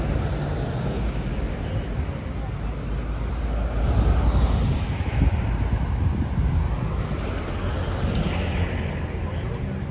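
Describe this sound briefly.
Outdoor ambience of a busy dining strip: diners and passers-by talking over a steady low rumble, with a few brief louder swishes.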